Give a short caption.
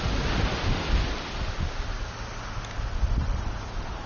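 Wind buffeting the microphone with a heavy low rumble, over the wash of surf that swells and fades several times.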